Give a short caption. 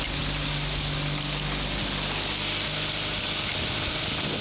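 Motorboat engine running steadily under way, with water rushing along the hull and wind on the microphone.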